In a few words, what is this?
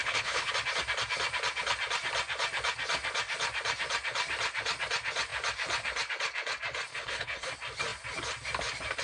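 air engine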